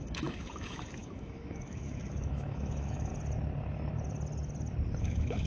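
Insects trilling steadily in repeated pulses, with a low thump at the start and a short sharp splash just under half a second in as the weighted hook of a thrown fishing handline hits the river.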